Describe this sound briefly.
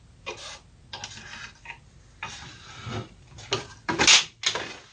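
Porter-Cable bandsaw cutting a curved rocker out of a clear pine board.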